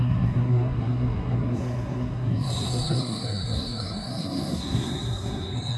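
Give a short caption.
Sydney Trains double-deck electric train braking into the platform: its motor whine falls steadily in pitch as it slows.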